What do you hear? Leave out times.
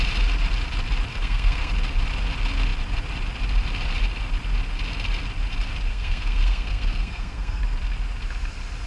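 Motorcycle under way.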